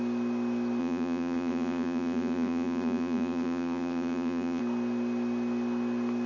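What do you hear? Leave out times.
Steady mains hum from an Admiral 24A12 television (20A1 chassis) warming up after power-on, before picture or sound comes through; the set warms up slowly through its added CL80 inrush-limiting thermistor.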